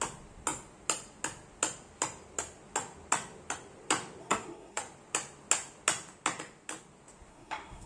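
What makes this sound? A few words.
knife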